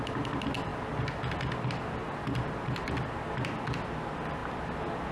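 Keys of a Texas Instruments TI-34 MultiView scientific calculator being pressed one after another: a run of faint, irregular clicks.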